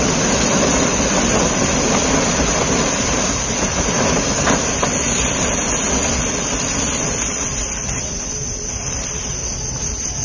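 Ground fireworks burning with a steady hiss that fades about eight seconds in, with a couple of faint pops about halfway through. A steady high chirring of crickets runs underneath.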